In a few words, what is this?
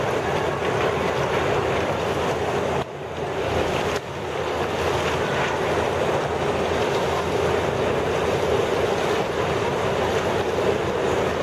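fan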